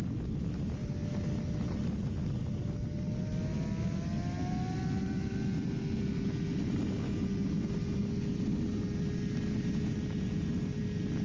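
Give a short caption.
Sport motorcycle engine heard from on board at speed under a heavy rush of wind, its pitch climbing as it accelerates.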